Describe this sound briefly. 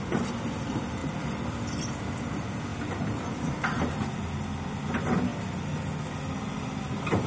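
Doosan DH215-9E crawler excavator's diesel engine running steadily while the boom, arm and bucket are worked, with a clunk now and then.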